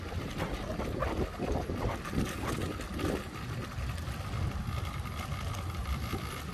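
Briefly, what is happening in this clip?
Florida East Coast Railway rail train, flatcars of rail with a yellow rail-handling power car, passing with its engine running steadily under a low rumble, and a faint steady high whine over it.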